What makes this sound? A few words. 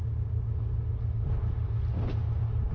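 rumble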